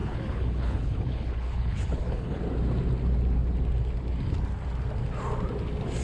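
Boat engine running with a steady low rumble, with wind on the microphone.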